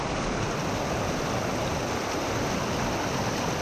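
Mountain stream rushing and splashing over rocks close by, a loud, steady rush of white water.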